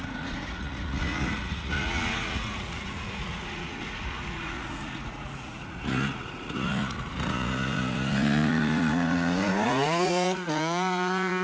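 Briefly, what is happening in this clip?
Dirt bike engine revving hard as it is ridden, its pitch climbing and dropping with the throttle and gear changes.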